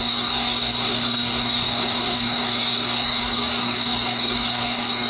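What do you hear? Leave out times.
Metal lathe turning a recycled-aluminium sleeve down to size.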